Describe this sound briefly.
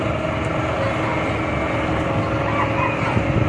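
Engine of a small passenger boat running steadily underway: a constant rumble with a faint steady hum.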